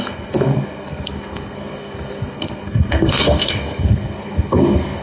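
Computer keyboard keys and clicks tapped irregularly, a few of them louder about three and four and a half seconds in.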